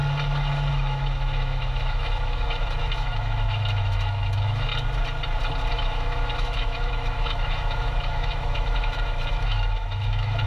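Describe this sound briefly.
Polaris RZR 900 side-by-side's 875cc twin-cylinder engine running at low trail speed, heard from inside the cab.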